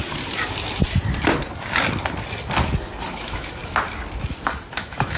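A child's kick scooter rolling over tiled paving, with irregular sharp taps and clicks from footsteps and the wheels, two louder knocks about a second and a half and one and a half seconds in.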